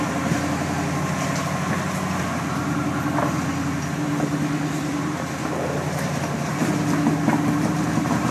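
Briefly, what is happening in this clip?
Lifted Jeep's engine running at low revs while crawling over rocks.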